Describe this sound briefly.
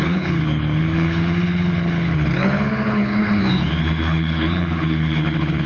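Quadcopter's electric motors and propellers whining, heard through the onboard GoPro, their pitch rising and falling again and again as the throttle changes, over a steady rushing noise.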